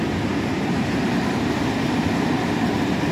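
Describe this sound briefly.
Open Eanos freight wagons rolling past at speed, a dense rumble and rattle of wheels on rail. After a sudden cut, a Captrain E494 electric locomotive stands close by with a steady multi-tone whine from its equipment.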